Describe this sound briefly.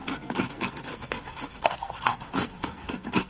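Frost-covered green ice balls being bitten and chewed, crunching and crackling between the teeth in a dense, continuous run of crunches.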